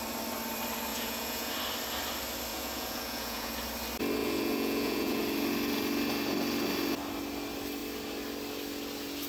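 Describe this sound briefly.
Pressure washer running, a steady motor hum under the hiss of the water jet spraying on metal.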